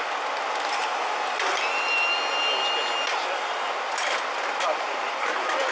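An ambulance stretcher being loaded into the back of an ambulance. A sharp clack is followed by a steady high tone for about a second and a half, which ends in another clack, and then a few lighter knocks.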